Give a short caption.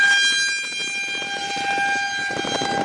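A long, steady, siren-like tone held at one pitch over a rushing noise.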